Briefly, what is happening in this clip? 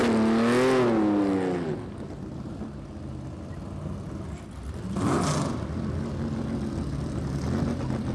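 Race and sports car engines running and revving as the cars drive past one after another, the pitch rising and falling several times.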